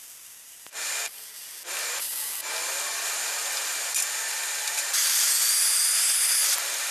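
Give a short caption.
Handheld gas torch flame hissing steadily while it preheats half-inch steel bar, so the MIG weld won't start cold on metal thicker than the small welder can handle.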